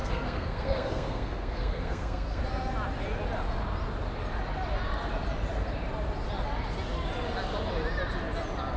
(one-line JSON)
{"title": "National Dr. Sun Yat-sen Memorial Hall, Taiwan - Sightseeing", "date": "2015-06-22 15:17:00", "description": "A lot of Chinese tourists, Sound of thunder, Very hot weather, Bird calls", "latitude": "25.04", "longitude": "121.56", "altitude": "12", "timezone": "Asia/Taipei"}